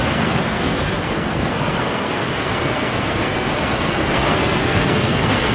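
Sea surf breaking and washing over rocks close by, a steady rushing with no distinct single wave crashes.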